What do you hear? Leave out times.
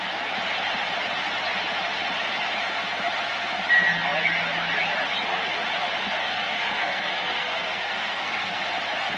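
Steady hiss of band noise from a Ranger 2995 DXCF CB base station receiving on channel 17, 27.165 MHz AM. A few faint, brief heterodyne whistles sound in the noise.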